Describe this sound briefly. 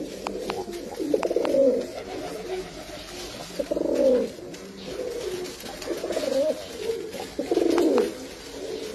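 Domestic white pigeons cooing over and over, the low coos following and overlapping one another almost without a break.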